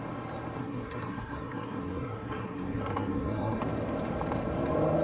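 Supercharged 3.8-litre V6 of a 2004 Chevrolet Impala SS heard from inside the cabin while driving: running quietly at first, then the engine note grows louder and rises as the car accelerates, most of all from about four and a half seconds in.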